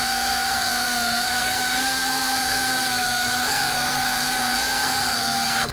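GEPRC Cinelog35 cinewhoop's brushless motors and ducted propellers whining steadily at speed, pitch wavering slightly, then dropping away abruptly near the end.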